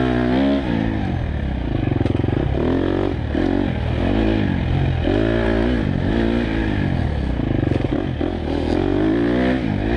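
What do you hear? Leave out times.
Dirt bike engine ridden along a trail, its pitch rising and falling again and again as the throttle is opened and closed.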